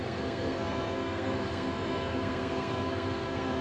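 Steady machinery hum and hiss with several faint steady tones.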